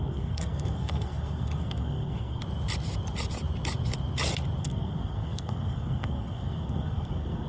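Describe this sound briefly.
Knife blade scraping in sharp, irregular strokes against a bundle of bark tinder and kindling while lighting a fire.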